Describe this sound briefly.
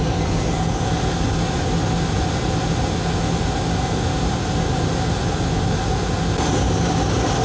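Bench fume extractor fan running steadily: an even whir with a faint low hum.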